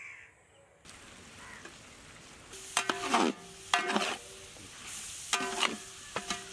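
A steel skimmer scrapes and knocks against a large metal pot as egg fried rice is stirred. From about two and a half seconds in, there is a run of quick strokes, and the pot rings with each one.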